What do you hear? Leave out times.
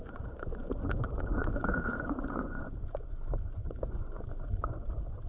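Muffled underwater sound picked up by a camera held below the surface while snorkelling: water moving around the microphone with a dense, fine crackle.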